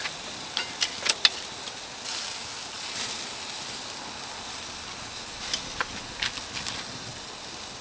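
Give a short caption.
Oak embers crackling and popping under a steady sizzling hiss.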